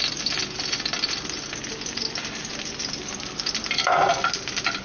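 Leftover oil sizzling and crackling faintly in a hot nonstick frying pan as a pan-fried salmon fillet is lifted out with a metal spatula. About four seconds in there is a brief, sharp clatter as the fillet is set down on a ceramic plate.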